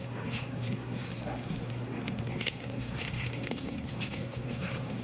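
Light clicks and scrapes of a 1:18 diecast model car and its plastic display base being handled and turned, over a low steady hum.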